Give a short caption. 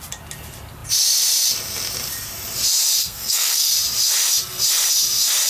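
Propane gas hissing out of a 1 lb camping cylinder's valve, held open with needle-nose pliers to bleed off vapour pressure so that liquid propane can flow in from the bigger tank.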